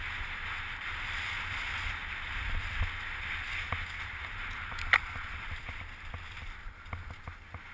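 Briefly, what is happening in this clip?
Mountain bike riding fast down a leaf-covered dirt trail.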